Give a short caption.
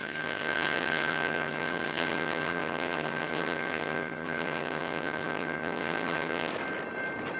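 Freight train of covered hopper cars rolling through a grade crossing, wheels clattering over the rails, while the crossing bell rings steadily.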